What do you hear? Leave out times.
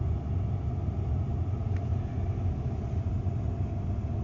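A vehicle engine running with a steady low rumble, with a few sharp clicks scattered through it.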